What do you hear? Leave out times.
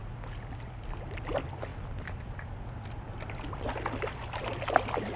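A hooked trout thrashing at the surface of a stream as it is played in toward the landing net.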